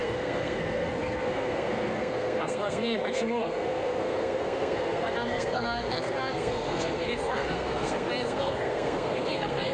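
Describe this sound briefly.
A New York City subway train running, heard from inside the car.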